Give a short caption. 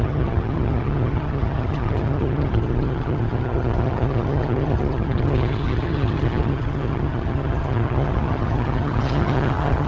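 Steady low wind rumble on the microphone while cycling along a city street, with traffic noise. Two vehicles pass.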